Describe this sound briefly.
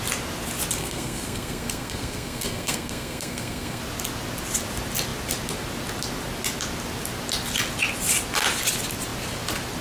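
Paper crafting handling: scattered small clicks and crinkles of paper as the backing papers are peeled off adhesive foam dimensionals and a patterned paper piece is pressed down onto card stock.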